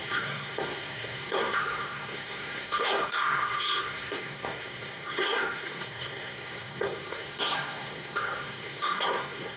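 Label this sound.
frying food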